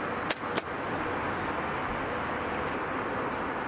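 Steady roar of airliner cabin noise, with two sharp clicks about half a second in as the seat suite's privacy door is worked.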